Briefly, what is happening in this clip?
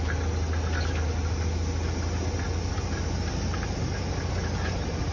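1997 Volvo truck's diesel engine running steadily as it drives, heard from inside the cab as a loud low drone.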